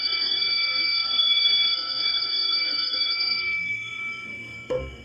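Wall-mounted electric school bell ringing steadily, then stopping and dying away about four seconds in. A single thump follows near the end.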